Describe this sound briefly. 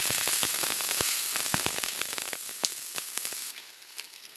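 Water poured into hot oil tempered with mustard seeds and curry leaves in a small frying pan.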